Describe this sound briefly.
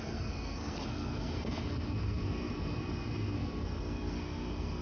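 Bryant Legacy Line 214DNA heat pump outdoor unit running through a defrost cycle: a steady compressor hum with several steady tones and a couple of brief clicks, the outdoor fan stopped.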